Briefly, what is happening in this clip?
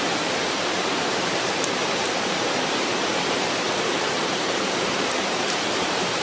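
Steady rushing noise of running water, with no other sounds standing out.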